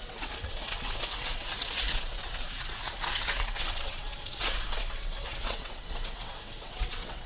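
Crinkling and crumpling of a trading-card pack wrapper being handled, a run of uneven rustling bursts that is loudest in the middle.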